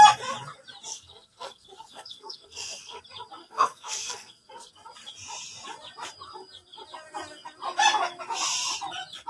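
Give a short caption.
Chickens clucking on and off.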